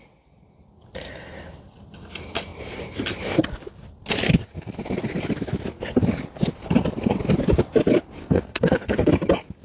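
Rockwool mineral wool insulation batt being cut by hand: a run of short, rough scraping strokes that starts about half a second in and grows quicker toward the end.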